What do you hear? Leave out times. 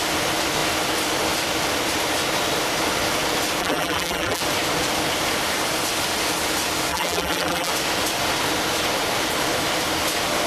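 Facial tissue production line machinery running: a steady, even machine noise with a faint constant hum and occasional light ticks.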